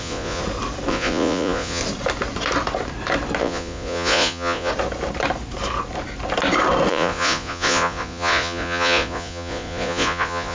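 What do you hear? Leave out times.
Hands routing patch cables through a pedalboard.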